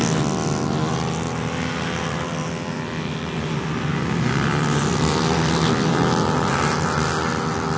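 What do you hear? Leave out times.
Several 160cc automatic racing scooters running hard past on the track.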